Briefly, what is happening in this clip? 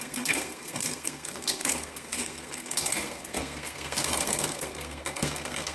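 Bicycle drivetrain turned by hand on a 2010 Gary Fisher Hi-Fi Pro: the chain runs over the rear cassette and derailleur with a fast, uneven clicking and rattling.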